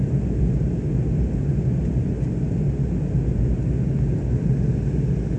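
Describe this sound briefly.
Steady cabin noise of a jet airliner in flight: a constant low rumble of engines and airflow heard from inside the cabin.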